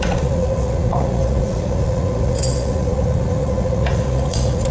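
A handful of light, scattered clicks and taps as hands handle wires, connectors and plastic parts on a bike frame, over a steady background hum.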